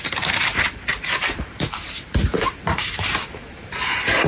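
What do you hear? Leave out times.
Shrink-wrapped album books handled on a desk: cellophane wrap rustling and crinkling, with a few soft knocks as the albums are picked up and set down.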